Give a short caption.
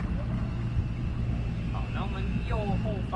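Tour boat's motor running at a steady cruise with a constant low hum, the boat moving along calm water.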